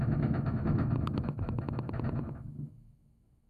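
Gondola cable car's running gear clattering on the haul rope, heard from inside the cabin. A rapid rattling rumble starts suddenly, with a sharp click about a second in, and fades out about two and a half seconds in.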